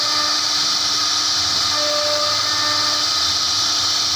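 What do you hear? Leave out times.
CNC router spindle running at high speed while its carving bit cuts a relief pattern into a wooden panel: a steady loud whine with cutting hiss.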